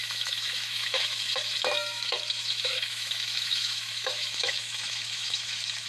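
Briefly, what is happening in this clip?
Garlic and onion sizzling in hot oil in a metal wok, stirred with a metal spatula that scrapes and clanks against the pan several times.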